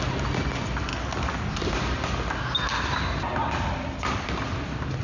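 Table tennis ball clicking sharply off rubber bats and the table in quick rallies, with a short break between points and faint voices in the background.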